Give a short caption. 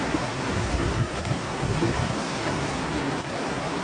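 Shallow floodwater rushing steadily across a road and through roadside weeds: a continuous, even rush of water.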